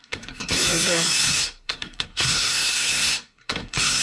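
Cordless drill/driver spinning bolts out of a Kawasaki four-stroke jet ski engine's cylinder head in three short runs of about a second each, with small metallic clicks between them.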